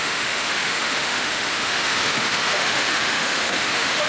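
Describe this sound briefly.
Steady rushing noise with a few faint clicks.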